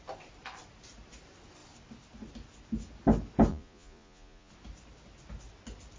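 Metal spoon scraping and tapping against a glass baking dish as thick besan barfi mixture is spread and smoothed out; soft scattered scrapes, with two louder knocks close together about three and a half seconds in.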